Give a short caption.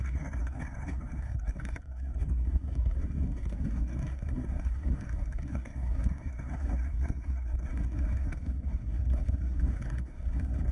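Wind buffeting an action camera's microphone on a mountain bike riding downhill at speed: a loud, steady low rumble, mixed with the noise of the tyres rolling over rough gravel track.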